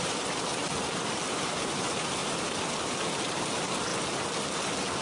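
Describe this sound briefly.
Steady heavy rain falling and splashing on the ground, an even, unbroken hiss with no thunder.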